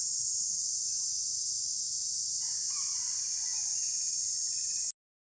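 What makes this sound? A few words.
insects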